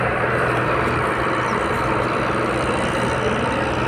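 A steady, unchanging engine hum, like a motor idling, over outdoor background noise.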